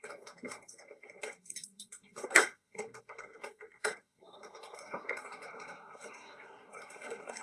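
Utility knife stripping the outer insulation from electrical cable ends: a run of small clicks and scrapes, with a sharper click about two and a half seconds in. A steadier soft scraping follows from about four and a half seconds in.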